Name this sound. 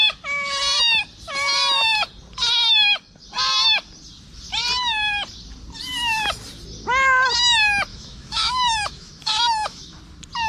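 cat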